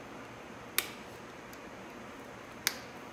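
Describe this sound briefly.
Sharp clicks of a metal dental-style pick catching and prying at small plastic caps plugged in the motorcycle frame's mounting holes, at uneven intervals: about seven clicks, four of them louder, over a faint steady hiss.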